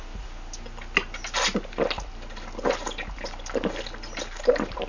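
A person drinking water from a plastic bottle: a series of gulps, about one a second.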